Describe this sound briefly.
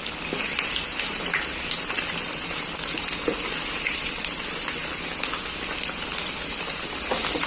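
Vermicelli-coated chicken cutlets deep-frying in hot oil: a steady sizzle with frequent small crackling pops.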